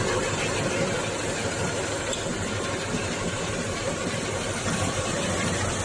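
Vertical plastic pellet mixer running steadily, with a hiss of plastic granules pouring out of its hopper's discharge outlet.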